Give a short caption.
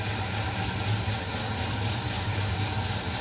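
Drum coffee roaster running: a steady motor and fan hum with a faint high whine.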